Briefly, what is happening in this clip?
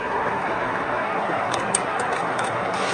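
Steady outdoor background noise.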